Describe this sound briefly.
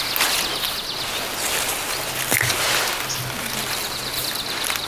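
Grass and leafy undergrowth rustling as green plant stalks are pulled and snapped off by hand.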